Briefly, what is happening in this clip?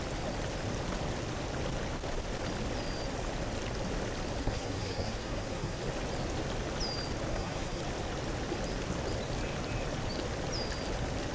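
Steady rush of running water, like a stream.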